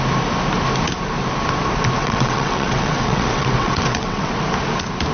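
Irregular keystrokes on a computer keyboard as code is typed, over a steady faint hum.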